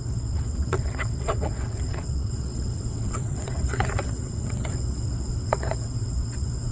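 Crickets chirring in a steady high drone, with scattered short knocks and slaps as cleaned fish are lifted and shifted in a plastic bucket.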